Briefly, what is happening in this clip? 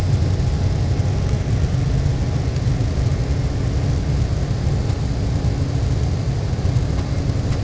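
Embraer 190 airliner cabin noise during takeoff and initial climb: the steady deep rumble of its General Electric CF34 turbofans at takeoff thrust and the airflow past the fuselage.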